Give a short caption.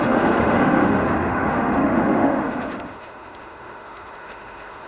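Twin-engine jet airliner taking off and climbing out overhead: the jet engine roar builds steadily.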